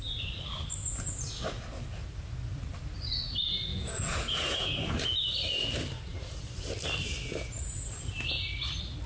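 Woodland songbirds calling in short, high chirps and whistled notes scattered throughout, with a few faint clicks and knocks about halfway through.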